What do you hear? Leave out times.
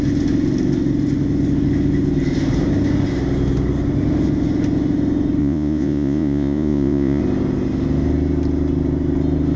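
Diesel engine of a semi truck loaded with logs, heard from inside the cab, running steadily at low speed. Its pitch steps down and back up a few times.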